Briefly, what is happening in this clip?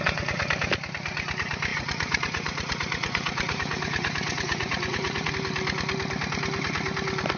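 Kubota RT140 Plus single-cylinder diesel engine of a two-wheel walking tractor running steadily with a fast, even chug while it pulls a disc plough through the soil.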